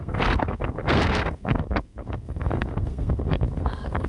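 Wind buffeting an outdoor microphone: a loud, gusty rumble that surges and eases several times.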